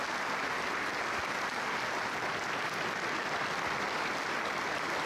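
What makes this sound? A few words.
audience applause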